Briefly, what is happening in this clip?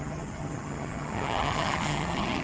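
Street traffic: a car passes close by.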